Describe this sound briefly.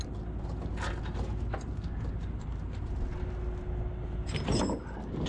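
Steel tow chain clinking and rattling as it is handled and shortened through a tractor's hitch plate.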